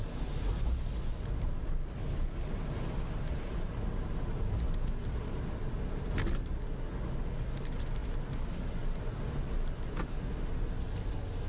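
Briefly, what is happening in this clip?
Steady low rumble of a car's engine and tyres, heard from inside the cabin while driving, with a few sharp ticks or rattles.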